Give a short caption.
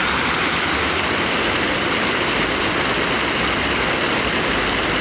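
Steady outdoor city ambience.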